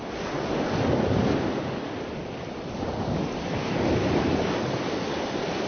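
Ocean surf: a steady wash of waves that swells twice and cuts off suddenly near the end.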